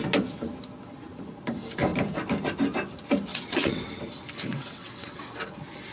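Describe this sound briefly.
A rusty rear brake caliper and its hardware being handled and fitted by hand: irregular metal clinks, knocks and scraping.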